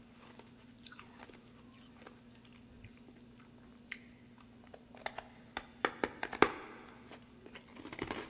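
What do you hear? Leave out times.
A person biting and chewing snowballs of packed frost close to the microphone. The crisp crunching comes in bursts of sharp cracks, with pauses between bites.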